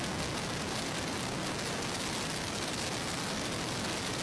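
Wind buffeting a camera microphone, a loud, steady rumbling noise, with the audio boosted until it distorts.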